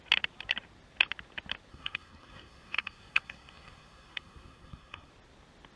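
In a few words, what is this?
clicks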